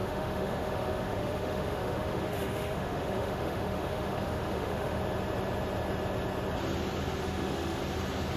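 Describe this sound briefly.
Steady drone of idling heavy engines from tree-service machinery, with a constant low hum.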